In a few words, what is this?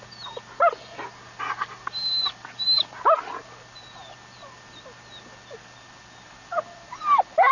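dog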